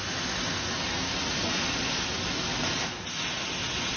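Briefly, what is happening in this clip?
Trumpf laser cutting machine cutting 2 mm aluminium sheet.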